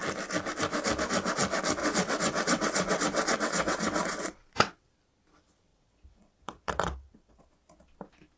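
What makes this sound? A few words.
scrub brush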